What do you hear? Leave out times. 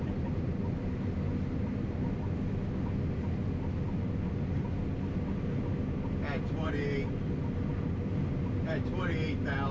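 Combine harvester running steadily while cutting soybeans, heard from inside the cab as a constant low machine drone.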